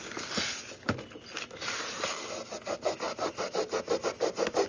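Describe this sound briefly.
A cleaning wipe rubbing over the textured plastic case of a Bell & Howell portable cassette player. It starts as a steady rub.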